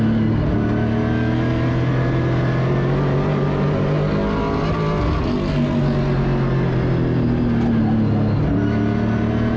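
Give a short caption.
Pro Late Model race car's V8 engine heard from inside the cockpit under racing load.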